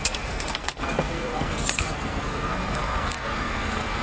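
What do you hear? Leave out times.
Steady hum of road traffic, with a few light clinks of metal cutlery against a plate.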